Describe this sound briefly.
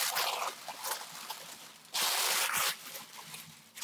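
Tissue paper and tape crinkling and tearing as a heavily taped package is pulled at by hand.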